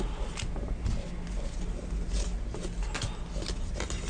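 Football trading cards being sorted and flicked through by hand: scattered light clicks and slides of card stock, over a steady low hum.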